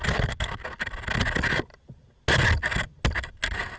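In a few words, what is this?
microphone noise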